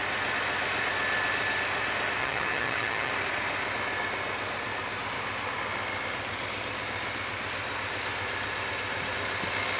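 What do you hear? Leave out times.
Jeep CJ5's 327 small-block V8 idling steadily, growing louder as it is approached.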